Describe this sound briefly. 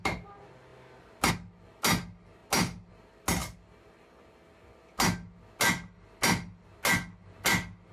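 Hand hammer forging hot railroad-track steel on a railroad-track anvil. A few light quick taps come first.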